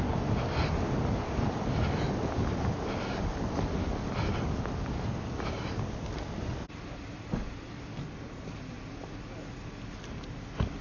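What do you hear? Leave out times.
Wind buffeting a handheld camera's microphone, mixed with street traffic, while the camera is carried along at pace.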